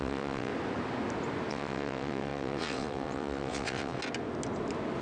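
Steady rushing outdoor background noise, with a few light clicks and knocks around the middle as the camera is handled in the boat.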